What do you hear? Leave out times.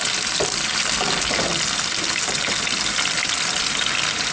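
Bear backstrap sizzling as it fries in rendered bear fat in a stainless steel pan, a steady hiss with scattered small crackles and pops.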